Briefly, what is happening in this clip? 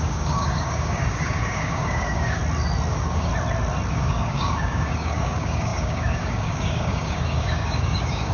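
Hawaiian morning bird chorus: several birds singing.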